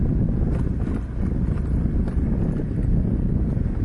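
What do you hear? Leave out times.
Steady low rumble of a vehicle travelling over a broken, potholed gravel road, with frequent knocks and rattles from the bumps.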